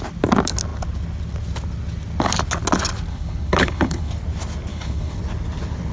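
Handling of a DD15 crankcase breather and tools on cardboard: light metallic clinks and rattles in three short clusters, over a steady low rumble.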